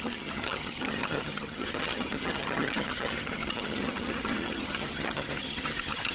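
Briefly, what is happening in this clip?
Mountain bike riding down a dirt trail: continuous rolling noise of tyres over dirt and rocks, with frequent rattles and knocks from the bike.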